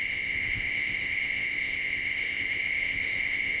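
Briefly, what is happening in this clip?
Steady chorus of night insects, a continuous high-pitched trill that never breaks.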